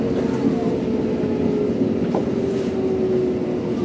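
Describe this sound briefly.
Tokyo Metro 05N-series train's Mitsubishi VVVF inverter traction motors whining in several tones that fall slowly in pitch as the train brakes into a station, over rumbling wheel and running noise that fades as it slows.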